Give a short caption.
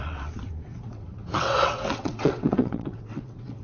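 A boxed laptop being pulled out of a cardboard shipping carton and handled.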